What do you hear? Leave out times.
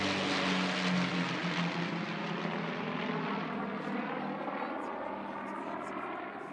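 Avro Lancaster bomber's four Merlin V12 piston engines droning in a low flypast.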